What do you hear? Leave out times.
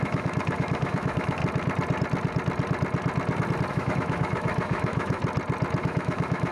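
Small wooden boat's engine running steadily under way with a rapid, even pulsing beat.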